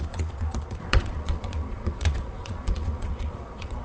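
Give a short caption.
Quick, irregular key clicks from fast typing on a pink wireless keyboard with round keycaps, set straight on a wooden table without a noise-reduction pad. A low hum from the home heating runs underneath.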